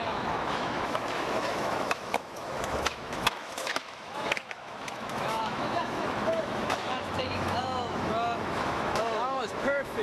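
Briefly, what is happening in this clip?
Skateboard wheels rolling on rough asphalt, broken by many sharp clacks and slaps of the board hitting the ground as flip tricks are tried.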